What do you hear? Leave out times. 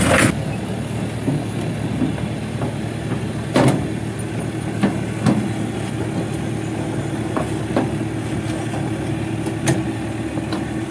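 Compact crawler tractor engine running steadily, with occasional sharp metallic clanks and knocks as its steel tracks climb the loading ramps.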